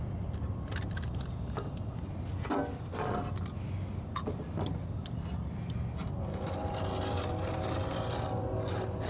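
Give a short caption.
Utility knife scoring and cutting a thick rubber mud flap: short scraping and rubbing strokes.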